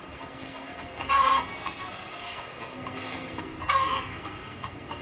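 A chicken giving two short calls about two and a half seconds apart, over a faint steady background. There is a brief click right at the start.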